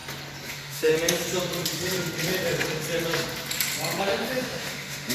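Indistinct voices talking, starting about a second in, over a steady low hum.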